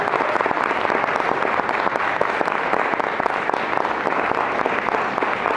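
Audience applauding, a dense steady patter of many people clapping.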